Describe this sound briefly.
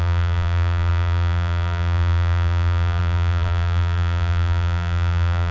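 Kubota L4701 compact tractor's diesel engine running steadily.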